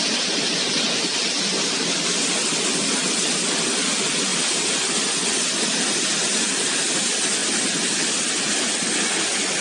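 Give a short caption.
Waterfall's water rushing steadily.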